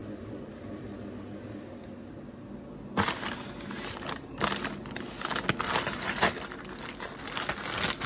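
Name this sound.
plastic bag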